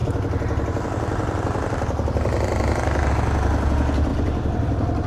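Motorcycle engine running steadily, a little louder for a couple of seconds in the middle.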